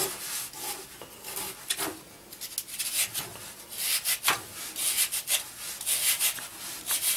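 Hand-held julienne peeler scraping down a raw carrot in repeated rasping strokes, cutting it into thin strips for Korean carrot salad. The strokes come faster and louder in the second half, about two a second.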